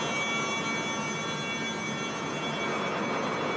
Very heavy construction works in the Oostende station, cold and foggy weather. On the platform 5 a train is leaving the station to Eupen.